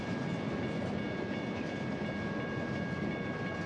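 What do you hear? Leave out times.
Empty double-stack well cars of a freight train rolling past close by: continuous wheel-and-rail noise, with a steady high-pitched tone ringing over it.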